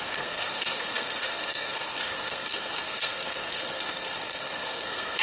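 A screwdriver turning a machine bolt out of a brass insert in a plastic box: faint, scattered small clicks and ticks of metal on metal and plastic, then a louder burst of clicking and clattering near the end.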